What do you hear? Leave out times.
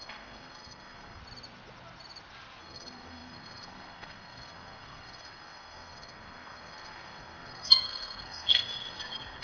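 Steady background chirping of insects, like crickets.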